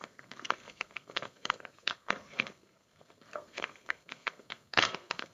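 Clear plastic bag crinkling and rustling as dried root-wood chips are handled inside it, in irregular crackles with a short pause about halfway and a louder crackle near the end.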